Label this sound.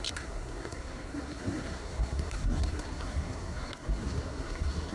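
swimmer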